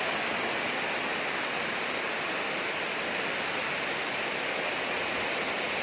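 Heavy tropical downpour drumming on a corrugated zinc roof, a steady, loud hiss, made louder by the metal roof.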